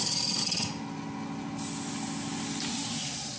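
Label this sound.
wood lathe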